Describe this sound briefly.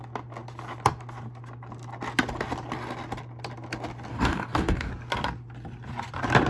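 Thin clear plastic blister packaging being handled.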